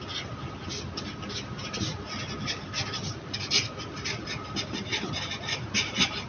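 Marker pen writing on paper: faint, scratchy handwriting strokes coming in short runs.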